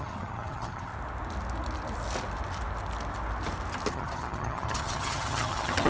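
A few light knocks and bumps as a window air conditioner's sheet-metal case is lifted into a window frame, the loudest a little over five and a half seconds in, over a steady low hum.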